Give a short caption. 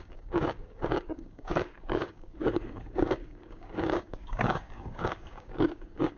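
Crushed ice coated in matcha and milk powder being bitten and chewed close to a lavalier microphone.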